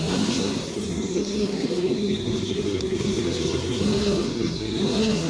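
Audi TT 1.8-litre turbo four-cylinder engine idling at about 1,100 rpm moments after firing up from a flooded, no-start condition, its idle wavering slightly. A faint high whistle slides down in pitch twice.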